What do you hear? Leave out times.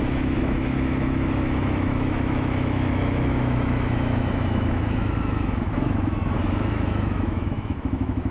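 Motorcycle engine running steadily while riding.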